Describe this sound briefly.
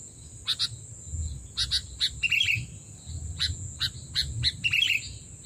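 Sooty-headed bulbuls (kutilang) calling.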